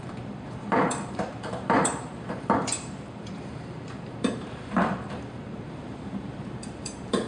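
Channel-lock pliers clinking on a kitchen faucet's spout nut as it is gripped and loosened through a rag to free the spout. A handful of sharp, irregular metal clicks, the loudest about a half and one and a half seconds in.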